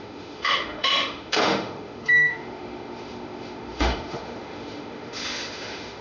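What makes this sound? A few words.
microwave oven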